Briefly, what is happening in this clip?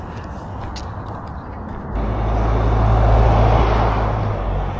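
A car passing by.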